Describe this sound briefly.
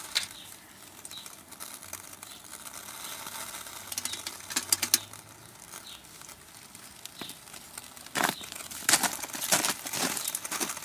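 Light wind noise outdoors that swells and eases.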